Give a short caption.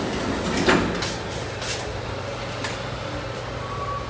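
Passenger elevator running with a steady low hum.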